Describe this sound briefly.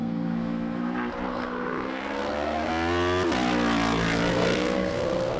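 Racing motorcycles at full throttle, one after another, revving up through the gears, shifting down, and rising and falling in pitch as they approach and pass. Loud throughout.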